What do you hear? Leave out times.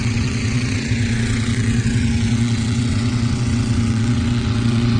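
Small gasoline engine of a balloon inflator fan running steadily, blowing cold air into a hot-air balloon envelope during setup.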